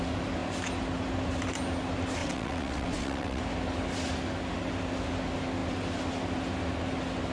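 A steady motor hum with a constant low tone, with a few short faint clicks scattered over it.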